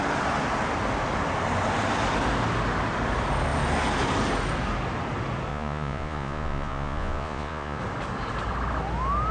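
Steady city traffic noise from engines and tyres. About eight and a half seconds in, a police car siren cuts in with short rising whoops, two in quick succession.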